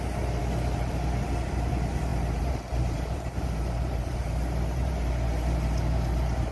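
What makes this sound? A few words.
engine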